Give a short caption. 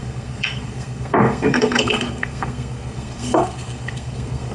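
Plastic toy knife cutting through a velcro-joined toy cantaloupe: a crackling rip of velcro as the halves part, the loudest sound.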